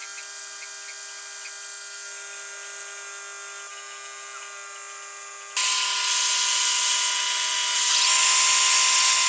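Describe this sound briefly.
Mini CNC router's brushed DC spindle motor running at a steady pitch with a whine.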